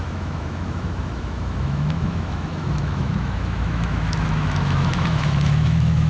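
2008 Infiniti G37 Coupe's 3.7-litre V6 through a Manzo axle-back exhaust and Z1 high-flow catalytic converters, a low exhaust note growing steadily louder as the car approaches and drives past close by.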